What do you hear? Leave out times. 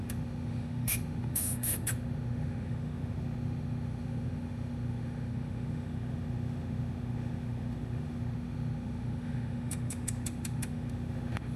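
Steady low hum with short clusters of sharp little clicks from a grey kitten licking and grooming its paw on a desk.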